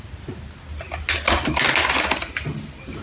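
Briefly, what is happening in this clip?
Foil cat-treat pouch crinkling as it is handled: a few scattered crackles.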